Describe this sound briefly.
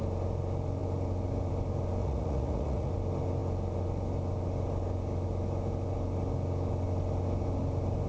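Piper Arrow's four-cylinder Lycoming engine and propeller droning steadily in flight, a low, even hum.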